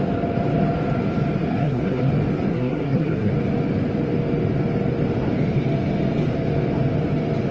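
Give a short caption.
Interior noise of a Bangkok MRT Blue Line metro train running on elevated track: a steady rumble with faint whining tones from the running gear.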